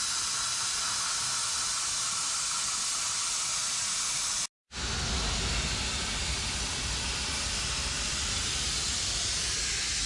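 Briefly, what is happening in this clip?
Handheld plasma cutter cutting through a steel panel: a steady, loud hiss of the arc and air jet.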